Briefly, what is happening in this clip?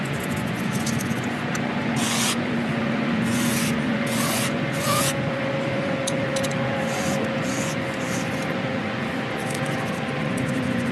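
A small wooden knife rubbed back and forth on concrete, a soft gritty scraping as the rough pavement grinds its edge smoother.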